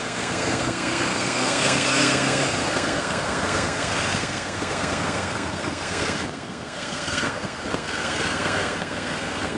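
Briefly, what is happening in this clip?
Honda CB500S parallel-twin engine heard from on the bike while riding, its note rising and falling as the throttle is opened and eased off several times.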